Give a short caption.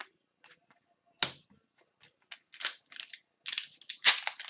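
Hockey cards handled with a few light clicks as they are flicked through.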